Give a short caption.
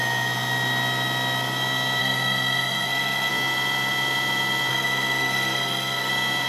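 Nidec 50M 24-volt brushless DC motor, the main drive motor of an HP 2605 laser printer, running with a steady whine and hum.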